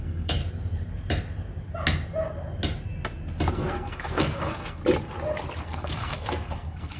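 Long-handled ladle dipping and sloshing liquid in a plastic bucket, with scattered sharp knocks of the ladle against the bucket.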